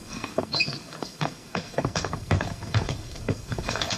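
Hockey stick blades and pucks clacking on a plastic shooting pad: a quick, uneven run of sharp taps and knocks.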